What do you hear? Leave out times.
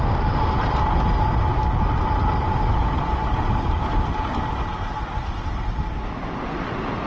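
Wind rushing over the microphone of a bicycle-mounted camera, with tyre noise on a concrete road and a steady high hum, while a bicycle rolls along at speed.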